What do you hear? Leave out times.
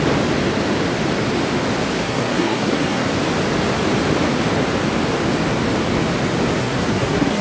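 Ocean surf: waves breaking and washing up a sandy beach as a steady rush of water that rises and falls gently in loudness.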